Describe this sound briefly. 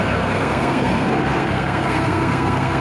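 Tractor-driven Dashmesh paddy thresher running steadily, its drum and blower powered by the New Holland tractor's diesel engine working under load, as bundles of rice straw are fed in.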